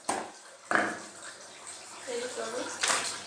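Catla fish being cut on a boti's upright curved blade: sharp, wet scraping strokes as the fish is drawn against the blade, three in quick succession and another about three seconds in.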